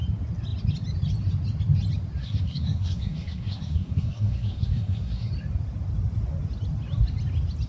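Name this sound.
bird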